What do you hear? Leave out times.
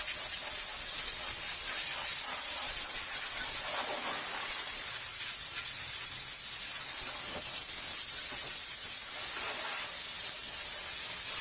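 High-pressure water jet from a pressure-washer wand spraying onto a truck's oily diesel engine, a steady high hiss with brief shifts in tone as the jet moves across the metal parts.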